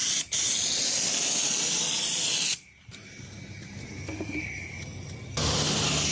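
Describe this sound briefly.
Paint spray gun hissing as compressed air atomizes paint onto a car door, in several stretches with abrupt cuts.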